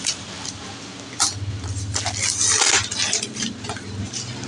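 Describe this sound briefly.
Hands handling a cardboard smartwatch box and its plastic packaging: scattered crinkles, taps and rustles.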